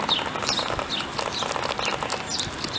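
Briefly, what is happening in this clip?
A cat chewing a vole, crunching through its bones, over the repeated short high chirps of small birds.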